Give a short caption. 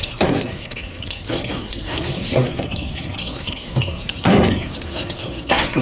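Water running from a supply pipe and splashing into a tank, with a steady rush and scattered drips and splashes.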